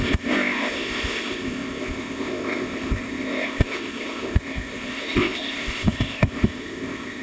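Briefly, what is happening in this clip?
Dirt bike engine running hard, its revs climbing and dropping again and again as the throttle is worked around a motocross track.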